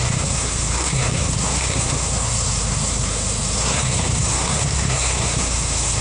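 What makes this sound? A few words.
motorcycle engine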